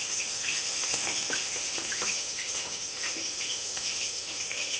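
Fish pieces sizzling in hot oil in a wok, a steady hiss with frequent small crackles as the fried pieces are lifted out.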